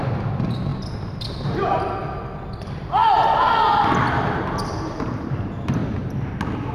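Basketball bouncing on a wooden sports-hall floor and sneakers squeaking during a game, with players shouting, the loudest shout about three seconds in. The sounds echo around a large hall.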